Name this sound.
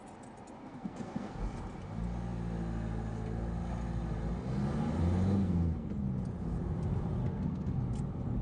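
vehicle, crossing alarm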